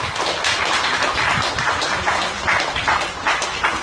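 An audience applauding by hand-clapping, with many separate claps heard distinctly.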